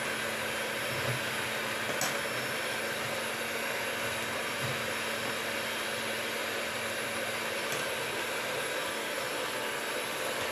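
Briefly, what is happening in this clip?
Electric hand mixer running steadily, its beaters whirring through thick butter-and-flour cake batter in a stainless steel bowl.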